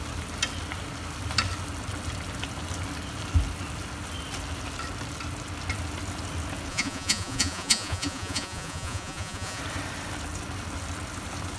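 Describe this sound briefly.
Fish and mustard-green soup simmering in a covered stainless steel pot, a steady soft bubbling hiss.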